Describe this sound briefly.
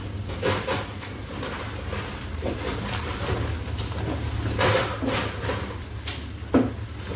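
Spaghetti aglio olio with mushrooms stir-frying in a frying pan: a wooden spatula scrapes and knocks against the pan at irregular moments over a low sizzle.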